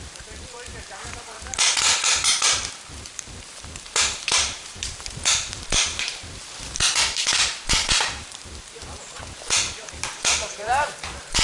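Paintball markers firing: a quick burst of about six shots about one and a half seconds in, then single shots and short pairs scattered through the rest.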